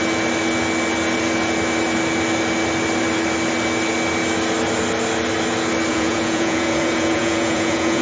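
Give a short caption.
Vacuum motor running steadily with a constant hum and whine.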